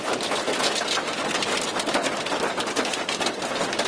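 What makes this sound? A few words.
rain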